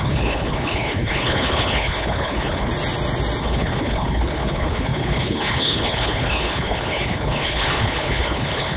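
Bratwurst sizzling faintly as they are laid on the hot grates of a gas grill, with two brief louder hisses, about one and a half seconds in and about five and a half seconds in, as more links go down.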